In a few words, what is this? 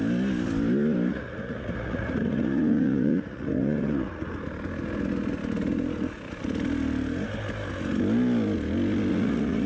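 dirt bike engine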